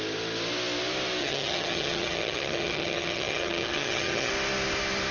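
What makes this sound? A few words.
truck engine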